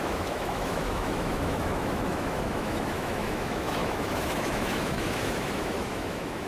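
Ocean surf: a steady wash of waves with gentle swells in loudness.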